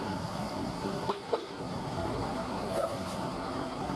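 Slow heavy road traffic with bus engines running close by, a steady low hum under road noise, and short horn toots about one and a half seconds in and again near three seconds.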